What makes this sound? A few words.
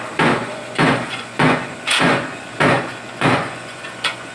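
generator cover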